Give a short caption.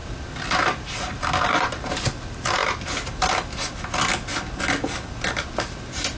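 Scissors cutting paper: a string of faint, irregular snips.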